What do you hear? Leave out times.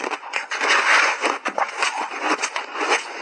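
Close-miked crunching of shaved ice being chewed, a rapid, irregular crackle of many small cracks, with a metal spoon scraping and digging through the ice in the bowl.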